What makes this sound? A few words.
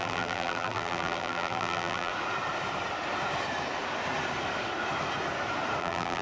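steam train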